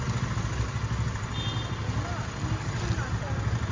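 Street traffic: a steady low engine rumble from vehicles idling and passing, with faint voices mixed in.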